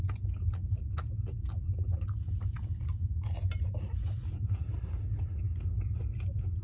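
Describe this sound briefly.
Close-up chewing and biting of French toast sticks dipped in syrup, with many small wet mouth clicks, over a steady low hum.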